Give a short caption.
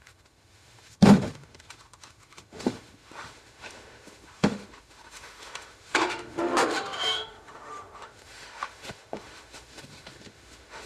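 Split firewood logs knocking and clattering together as they are gathered and dropped into a basket.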